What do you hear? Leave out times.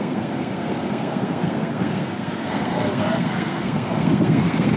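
Heavy ocean surf breaking and washing up a sand beach: a steady rushing.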